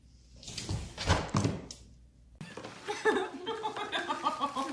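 A toddler tumbling over the back of a leather sofa: a few dull thuds between about one and two seconds in.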